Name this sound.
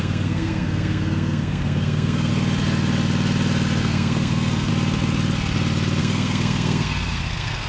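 mower engine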